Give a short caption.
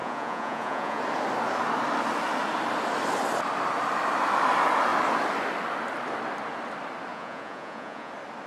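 City buses and cars driving past in street traffic, engine and tyre noise swelling and fading as each goes by. A yellow city bus passes first.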